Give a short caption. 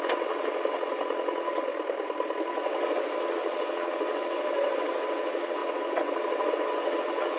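Diesel engines of a JCB backhoe loader and a Massey Ferguson tractor running steadily while the backhoe digs soil and tips it into the tractor trolley.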